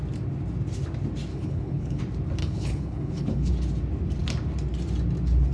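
A paper strip being folded back and forth into a concertina: short crisp rustles and crackles as each fold is pressed and creased, coming irregularly every second or so.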